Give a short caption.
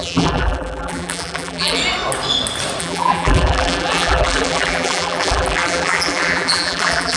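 Table tennis balls clicking off bats and tables in a large, echoing sports hall: an irregular patter of short, high ticks from the rally at this table and from play at other tables. Voices carry in the hall.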